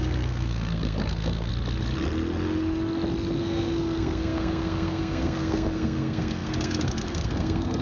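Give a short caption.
Engine of a Porsche 911 race car, an air-cooled flat-six, running at low revs as the car rolls slowly along.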